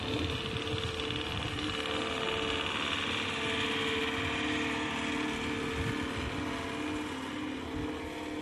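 Compact articulated wheel loader's diesel engine running steadily as the machine drives, with a steady whine held over the engine noise.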